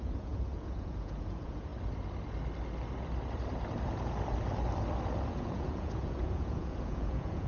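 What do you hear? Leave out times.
Street traffic on a cobbled town square.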